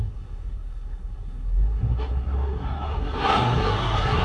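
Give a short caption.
A 1988 Dodge Ram 50's 2.0-litre four-cylinder engine idles with a low rumble, heard from inside the cab.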